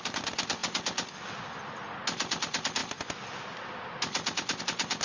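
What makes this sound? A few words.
machine gun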